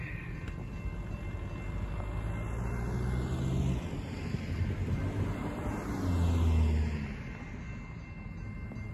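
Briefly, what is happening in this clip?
Cars driving across a railroad grade crossing, tyre and engine noise rising as each passes.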